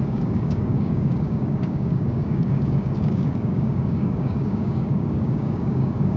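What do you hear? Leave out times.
Steady low cabin noise of an Airbus A330-300 airliner in cruise, heard from inside the passenger cabin: engine and airflow noise.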